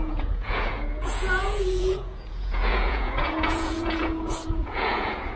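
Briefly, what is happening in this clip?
Aerosol spray-paint can hissing in several short bursts.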